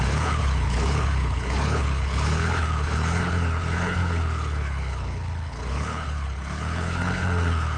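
Honda Activa 110cc single-cylinder scooter engine idling and revved gently several times, its pitch rising and falling back between blips.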